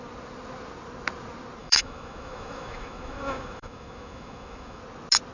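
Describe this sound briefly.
Honey bees humming faintly and steadily around their hives on their first spring cleansing flight. Three sharp clicks.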